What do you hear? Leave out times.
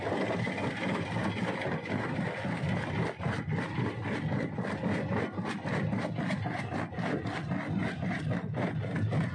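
Rock crusher at work: its engine runs steadily under a continuous dense clatter and rattle of rock being broken and scraped through the machine.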